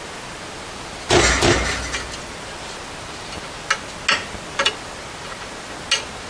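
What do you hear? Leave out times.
Sharp metallic clicks of a screwdriver working steel needle rollers into the needle bearing bore of a Polaris Outlaw 525 rear A-arm.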